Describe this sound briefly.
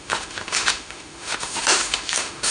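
Paper pages of a handmade junk journal being turned and smoothed by hand: irregular crinkling rustles and crackles, with a few longer swells of rustling as pages are lifted over.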